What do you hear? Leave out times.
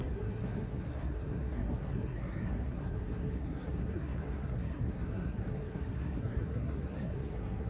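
Steady cabin noise of an Airbus A220 in flight: an even, low rush of engine and airflow noise heard from a passenger seat.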